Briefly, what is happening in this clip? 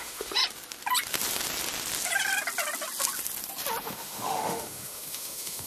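Cutlets frying in hot oil in a non-stick pan, sizzling, while a spatula clicks and scrapes against the pan as they are lifted out.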